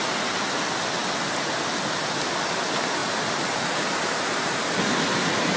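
Torrential rain and a fast-flowing flash flood torrent: one steady, dense rushing hiss of water.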